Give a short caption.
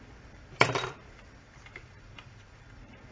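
Small clicks, taps and knocks of hand reassembly of a Husqvarna 350 chainsaw: plastic housing parts, screws and hand tools clinking against each other and the workbench.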